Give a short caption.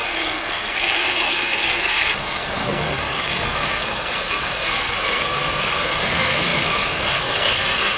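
Radio-controlled Traxxas TRX-4 scale crawler running over rock, its electric motor and geared drivetrain whining and rising and falling with the throttle.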